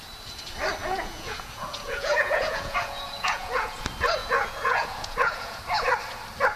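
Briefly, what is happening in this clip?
Several dogs barking repeatedly in play, with long, steady whining or howling notes now and then between the barks.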